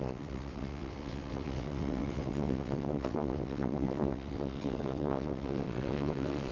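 Wind buffeting the microphone aboard a fishing boat at sea, with waves washing around the hull: a steady, uneven rumbling noise.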